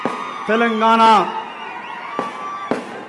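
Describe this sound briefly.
Firecrackers going off in about six sharp, irregular cracks over the steady noise of a large crowd.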